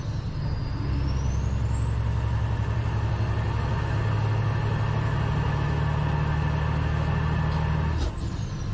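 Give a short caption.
Cummins ISX diesel of a 2008 Kenworth W900L running under load, heard from inside the cab as a steady low drone. A high turbo whistle climbs and holds.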